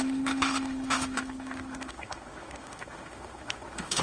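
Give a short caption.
Rice porridge (lugaw) bubbling at a boil in a stainless steel pot.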